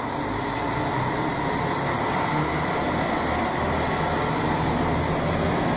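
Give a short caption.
Diesel railcar running, heard from inside the car: steady engine and wheel noise.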